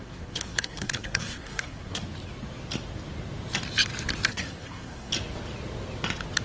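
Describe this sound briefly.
Plastic toy monster-wheel vehicles handled: scattered clicks of the wheels and their gearing turning, a few knocks.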